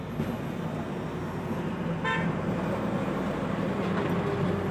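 Steady road traffic in the background, with one short vehicle-horn toot a little over two seconds in.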